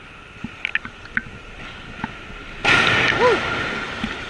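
A few sharp knocks, then about three seconds in a diver hits the water off the diving board with a loud splash that fades slowly in the echoing indoor pool.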